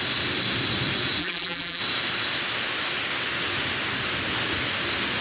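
Steady rushing hiss of heavy storm rain, with no thunder claps or other distinct events.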